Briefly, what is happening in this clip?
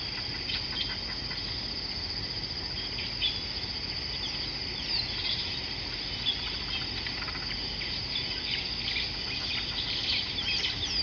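Outdoor bush chorus: a steady, high-pitched insect drone.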